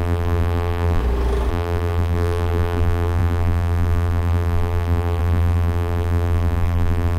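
Steady low hum and faint hiss of an open microphone with no one speaking: room and equipment background noise.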